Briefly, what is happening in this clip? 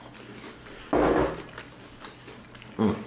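Close-miked eating: soft chewing and wet mouth clicks from people eating fried fish sandwiches.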